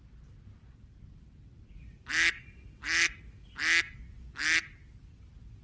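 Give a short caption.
A duck quacking in runs of four evenly spaced quacks.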